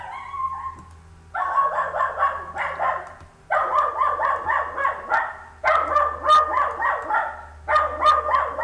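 An animal calling loudly: a short rising whine near the start, then five runs of rapid, repeated calls, each lasting one to two seconds.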